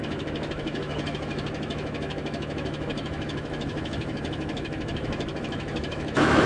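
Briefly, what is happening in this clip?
Boat engine running steadily with a constant low hum.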